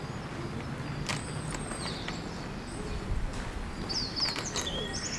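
Wild birds chirping and calling, with a busy flurry of calls about three and a half to four and a half seconds in, over a steady outdoor hiss. A few sharp light clicks sound in between.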